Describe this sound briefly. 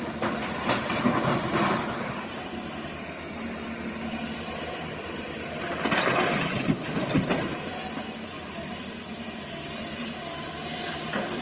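SANY SY225 hydraulic excavator's diesel engine running steadily under load.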